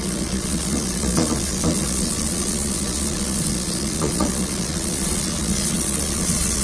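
Liver frying in hot oil, a steady sizzle, with a few light taps as floured pieces are handled at the counter.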